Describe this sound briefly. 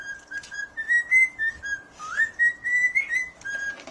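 A cockatiel whistling a quick run of short notes, several sliding upward, over the crunching clicks of a dog eating dry kibble from a bowl.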